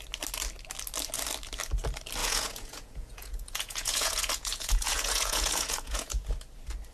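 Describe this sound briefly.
Shiny plastic wrappers of Bowman Chrome baseball card packs being torn open and crinkled by hand, in irregular spells of crackling with two short lulls.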